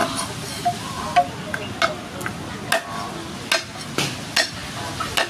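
Cleaver chopping garlic cloves on a thick wooden chopping block: single sharp knocks, spaced unevenly about half a second to a second apart, loudest from about two and a half seconds in.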